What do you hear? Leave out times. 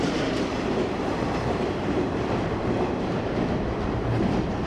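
JR West KiYa 141 diesel track-inspection railcar passing close by, a steady loud running rumble with the wheels clacking over rail joints several times.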